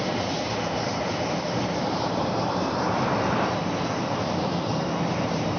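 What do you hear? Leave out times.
Jet engines of an EA-6B Prowler, its twin turbojets, running on a carrier flight deck as it taxis up to the catapult: a steady, loud rush with a faint high whine over it.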